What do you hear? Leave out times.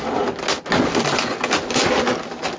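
Clear plastic blister tray crackling and clicking as it is gripped and lifted.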